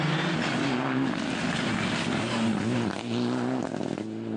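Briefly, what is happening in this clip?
Mitsubishi Lancer Evolution rally car's turbocharged four-cylinder engine driven hard as it passes. The pitch climbs and drops again and again through gear changes and lifts off the throttle. The sound changes abruptly several times between separate passes.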